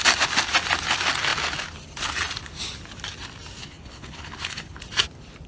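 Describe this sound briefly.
Aluminium foil crinkling and tearing as a charred foil packet is peeled open by hand.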